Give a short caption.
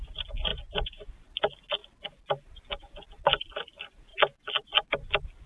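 A marten feeding in a wooden bird feeder, crunching sunflower seeds.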